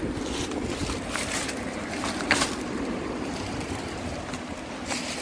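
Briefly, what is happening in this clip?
A swollen mountain stream rushing steadily, with wind buffeting the microphone. Scattered footfalls and rustling through plants and over wire-mesh-caged rocks, with a few sharp clicks.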